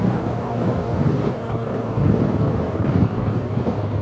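Motorcycle riding at steady cruising speed: wind rushing over the microphone over the low, steady running of the BMW F800GS's parallel-twin engine.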